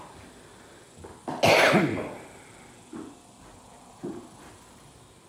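A person coughing once, close to the microphone, about one and a half seconds in, followed by a few faint small knocks.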